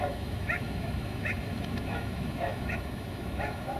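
Geese honking: faint, short calls about two a second, irregularly spaced, over a steady low background rumble.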